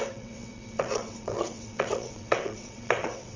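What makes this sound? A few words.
rolling pin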